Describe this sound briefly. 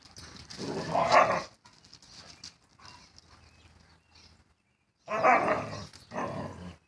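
Dogs play-fighting, growling and barking in repeated short bursts.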